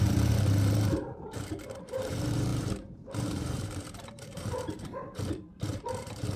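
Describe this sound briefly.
Industrial sewing machine stitching along the edge of a fabric strip. It runs in short stretches, stopping and restarting several times.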